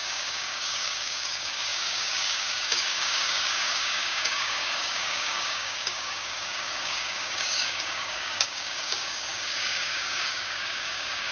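Water spinach and chopped red chilli sizzling steadily in hot oil in a wok while a metal spatula tosses them, with a few sharp clicks of the spatula against the pan.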